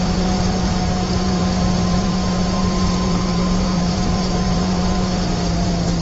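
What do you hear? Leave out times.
EK-Vardar F4-120ER 120 mm double-ball-bearing PC fan running at about 50% PWM speed: a steady low hum over a soft airflow hiss.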